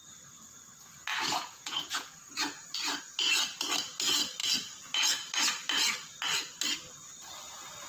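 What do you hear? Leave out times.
Pestle pounding garlic and chilies in a stone mortar.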